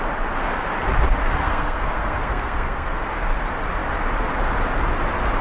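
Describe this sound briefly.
Steady noise of road traffic, a continuous even roar with no single vehicle standing out.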